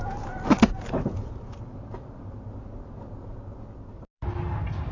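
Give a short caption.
Steady rumble of a moving car's tyres and engine heard from inside the cabin.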